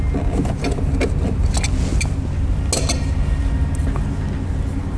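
Scattered light clicks and taps of hand tools on metal engine fittings, with one sharper click about halfway through, over a faint steady low hum.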